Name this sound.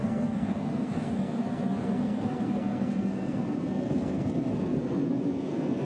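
train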